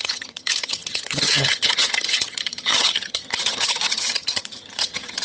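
Foil wrapper of a baseball card pack crinkling as it is torn open by hand, in irregular crackles with a few louder crinkles.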